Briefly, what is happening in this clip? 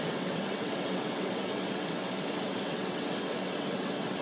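Steady drone of running engine-driven machinery at a fire scene: an even rushing noise with a faint low hum held underneath, unchanging throughout.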